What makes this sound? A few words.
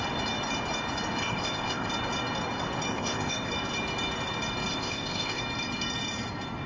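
crossing bell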